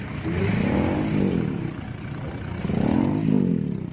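A modified car's engine being revved twice through its exhaust, each rev rising and falling in pitch, about a second in and again about three seconds in.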